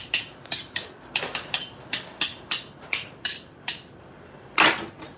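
Two steel 3D-printer bed scrapers clinking together, a quick irregular run of metallic clicks, about three or four a second, with a faint ring. One louder clack comes about four and a half seconds in.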